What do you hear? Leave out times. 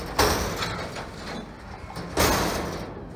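McNeilus front-loader garbage truck tipping a bin over its cab into the hopper.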